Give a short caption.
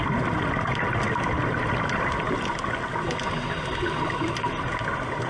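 Underwater sound of a scuba dive.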